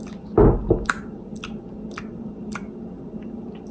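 Lip smacks and tongue clicks of a man tasting a sip of energy drink: a louder mouth sound about half a second in, then about four sharp smacks roughly half a second apart.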